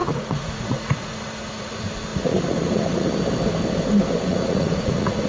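Scuba diver's exhaled bubbles from the regulator rumbling underwater for about three and a half seconds, starting about two seconds in, after a few faint clicks.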